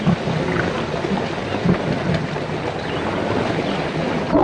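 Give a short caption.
Lioness growling.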